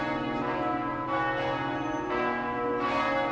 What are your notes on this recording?
Zoom H4N Recorder. It is the parish church of the oldest parish in North America, and the first church in North America to be elevated to the rank of minor basilica by Pope Pius IX in 1874. It is designated a World Heritage church.